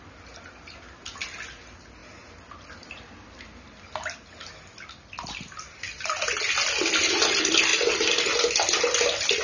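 Bathtub faucet running, its thin stream splashing into the tub. The splashing comes in about five and a half seconds in, after a few faint clicks.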